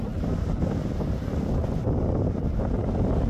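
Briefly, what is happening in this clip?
Speedboats running fast through choppy water, among them a center console on triple Yamaha 300 outboards: a steady engine drone under rushing water and spray, with wind buffeting the microphone.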